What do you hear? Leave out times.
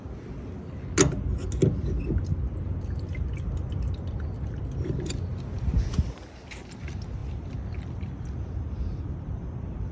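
Aviation fuel trickling and dripping into a clear fuel sampler cup pressed against a Cessna's sump drain valves.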